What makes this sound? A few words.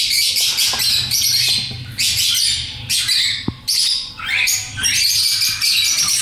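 parrot chick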